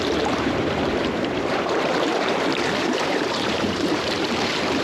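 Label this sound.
waves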